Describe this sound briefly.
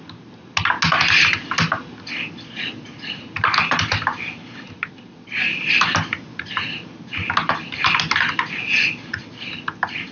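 Typing on a computer keyboard: quick runs of key clicks in bursts.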